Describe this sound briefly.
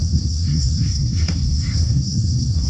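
Steady high-pitched chorus of rainforest insects over a low rumble.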